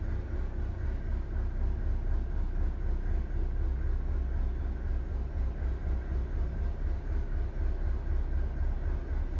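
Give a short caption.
Narrowboat's diesel engine running steadily with a deep, even beat, inside a brick canal tunnel.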